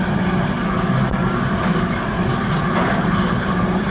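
Steady low background hum with a single sharp click about a second in.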